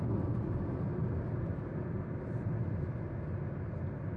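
Steady tyre and engine noise heard from inside the cabin of a moving car.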